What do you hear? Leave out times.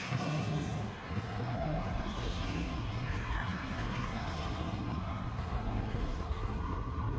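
Onboard sound of a go-kart at racing speed: a steady low rumble of wind and vibration on the kart-mounted microphone, with the kart's motor whine rising and falling in pitch as it accelerates out of corners and lifts into them. There are short noisy bursts now and then.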